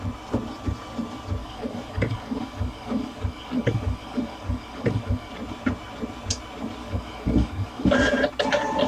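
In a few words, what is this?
computer keyboard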